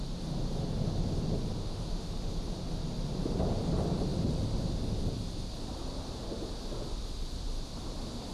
Zhongli Dist., Taoyuan City - Under the highway
Under the highway, Cicada cry, Traffic sound
Taoyuan City, Taiwan, 28 July 2017